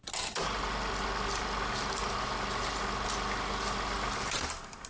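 A car engine running steadily, with a couple of clicks near the start and a sharp knock about four and a half seconds in, after which the sound drops away.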